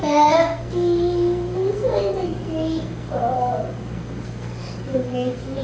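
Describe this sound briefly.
A young girl singing a slow tune in short phrases, with long held notes and brief pauses between them.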